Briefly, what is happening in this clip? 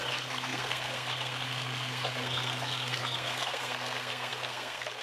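Steady rush of a small waterfall pouring into a rock plunge pool, with a steady low hum underneath.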